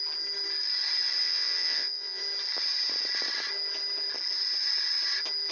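Bench grinder running while a steel workpiece is pressed against the wheel, giving a hissing, high grinding screech over the motor's steady hum. The grinding sound breaks off briefly a few times as the piece is lifted from the wheel.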